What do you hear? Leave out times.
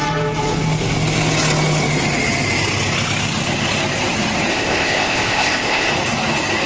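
A diesel-hauled passenger train passing close: the locomotive's engine drones as it comes up.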